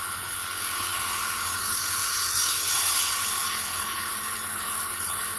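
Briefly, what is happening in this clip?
An 8-inch bench grinder's stone wheel grinding excess weld metal off a metal armour knee cop: a steady, harsh grinding over the motor's hum.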